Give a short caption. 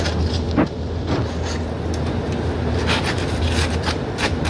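A metal hand tool scraping and picking at the joint of a plastic sanitary waste pipe, in bursts of quick scratching strokes.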